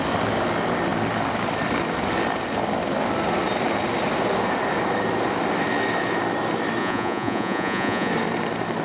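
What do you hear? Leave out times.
Helicopter lifting off and flying away, a steady loud rotor and turbine-engine noise.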